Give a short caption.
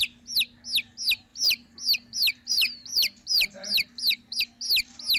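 Oriental magpie-robin nestlings begging.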